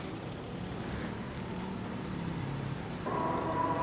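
Street traffic noise mixed with the sizzle of pakora batter deep-frying in large woks of hot oil. About three seconds in, a loud steady horn with several pitches starts suddenly and holds.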